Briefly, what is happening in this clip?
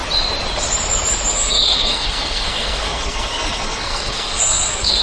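Caged canaries and Lady Gouldian finches chirping and calling in short high bursts, several birds overlapping, over a steady background hiss.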